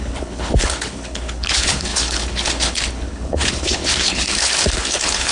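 A large kitchen knife sawing down through a crumbly baked oat crust on parchment paper, giving a dry crunching and crinkling. Three dull knocks sound, the first about half a second in and the loudest.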